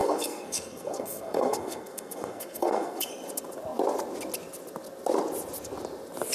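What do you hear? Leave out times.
A tennis rally on an indoor hard court.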